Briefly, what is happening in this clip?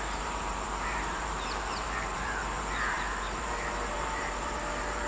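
Crows cawing again and again, with shorter, higher chirps of other birds, over a steady outdoor hiss.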